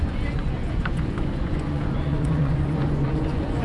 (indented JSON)
{
  "title": "Port Vell, Barcelona - walk (binaural)",
  "latitude": "41.38",
  "longitude": "2.18",
  "altitude": "9",
  "timezone": "Europe/Berlin"
}